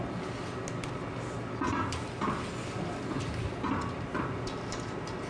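A few light metallic clicks and taps, with a steady faint hum underneath, as a tape measure is worked around the rim of a steel tank head; the clearest clicks come about one and a half seconds in and again around three and a half seconds in.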